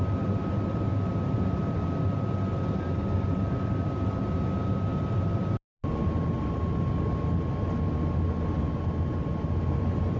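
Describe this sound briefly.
AH-1Z Viper attack helicopter in flight, heard from inside the cockpit: a loud, steady mix of rotor and twin-turboshaft engine noise with a high steady whine on top.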